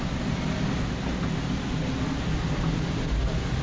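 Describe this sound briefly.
Steady background noise with faint, indistinct voices mixed in.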